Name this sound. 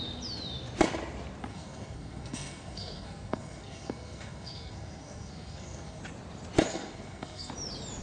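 tennis racket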